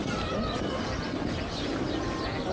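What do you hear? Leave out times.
Wild birds calling around a lake: many quick, high chirps throughout, with a few lower, short calls among them.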